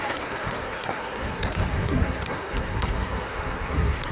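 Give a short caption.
Wind buffeting the microphone: a rushing noise that rises and falls, shifting abruptly in level a few times, with scattered faint clicks.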